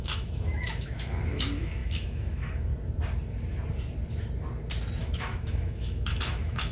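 Toy trains and wooden toy-railway track clicking and knocking as they are handled: scattered light clicks at irregular moments, bunched in a few short clusters.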